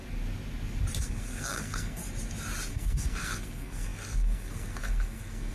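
Mukbang eating and handling sounds: a series of brief, scratchy scrapes and rustles, like a utensil working through food on a plate, with a few soft low thumps.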